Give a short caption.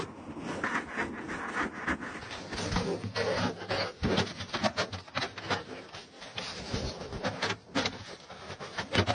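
Snow crunching and scraping as a small metal wood stove is handled and pushed into a hollow in packed snow: a dense, irregular run of crunches and rubs.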